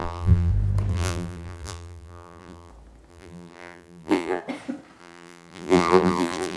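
A low drone fades away over the first few seconds. Then come scraping and knocking as a wooden box is slid out and lifted, with short rough rasping sounds.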